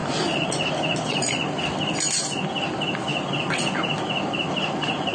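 Insect chirping high and evenly, about five pulses a second, with a few sharp clicks and rustles of playing cards being handled, the loudest about two seconds in.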